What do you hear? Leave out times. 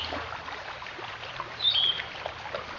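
Small waves lapping against a rocky shoreline, with a low rumble underneath.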